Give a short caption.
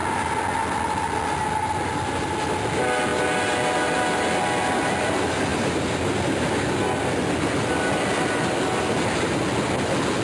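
CSX GE AC4400CW diesel locomotive sounding its air horn in a series of long blasts for a grade crossing as it approaches and passes, its engine rumbling underneath.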